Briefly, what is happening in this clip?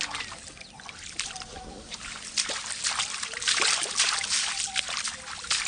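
Shallow water splashing and sloshing in quick, irregular bursts as someone wades barefoot and works through a flooded, grassy field.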